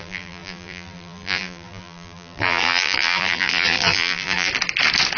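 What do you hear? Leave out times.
Plastic packaging bag crinkling and cardboard rustling as a hand rummages in a cardboard box of accessories.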